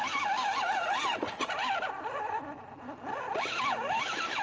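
A child's high voice making warbling engine noises, the pitch wobbling up and down like revving. It fades for about a second in the middle and then comes back.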